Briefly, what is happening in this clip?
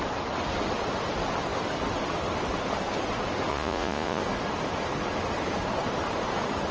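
Steady, even hiss of an ambience noise bed, with no distinct events.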